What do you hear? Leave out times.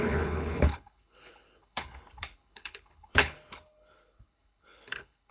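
Ferrex sliding mitre saw being worked by hand.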